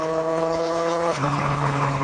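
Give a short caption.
Kawasaki Z900's inline-four engine through a Zard full exhaust system while being ridden. Its pitch climbs under throttle and drops at shifts or roll-offs several times, with steady stretches of cruising between.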